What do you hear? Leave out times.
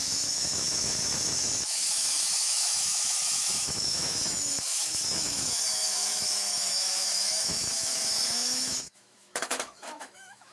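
Hand-held angle grinder with a thin cutting disc cutting through a steel motorcycle sprocket: a loud, steady, high-pitched whine whose lower sound shifts several times as the disc works through the cut.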